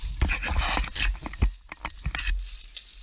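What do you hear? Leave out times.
Footsteps crunching and snapping through dry leaves, twigs and brush.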